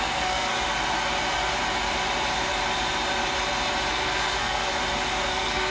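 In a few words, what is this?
shop vacuum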